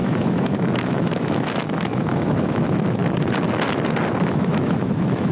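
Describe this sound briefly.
Wind buffeting the microphone aboard a sailing yacht.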